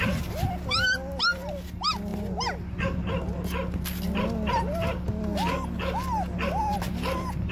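A litter of young puppies squealing and whimpering, several voices overlapping: two sharp high squeals about a second in are the loudest, followed by a steady run of short rising-and-falling whimpers. The puppies are crying from hunger and cold.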